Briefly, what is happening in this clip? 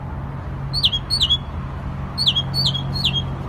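Northern mockingbird singing: a long run of varied short phrases, each repeated several times in quick succession.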